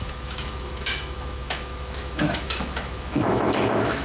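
Light, irregular clicks and ticks of small metal and wire parts of a homemade contraption being handled, with a sharper click about a second in and a louder spell of handling noise near the end.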